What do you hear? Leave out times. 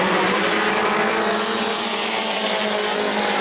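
A pack of Bomber-class stock cars racing on an asphalt oval. Their engines rev hard and sweep past several times, rising and falling in pitch.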